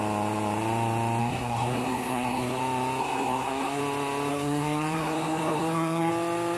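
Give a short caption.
Zenoah G3800 two-stroke chainsaw engine running after starting, at a mostly steady speed.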